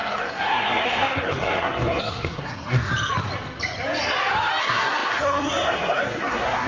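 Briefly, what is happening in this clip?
Live basketball game sound on a hardwood gym court: the ball bouncing as it is dribbled, sneakers squeaking in short high glides, and voices of players and onlookers.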